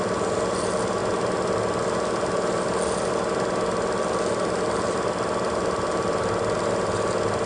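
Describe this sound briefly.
Old Super 8 film camera running, a steady mechanical rattle with a constant whirring hum.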